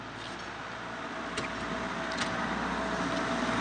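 A car's road noise growing steadily louder as it approaches.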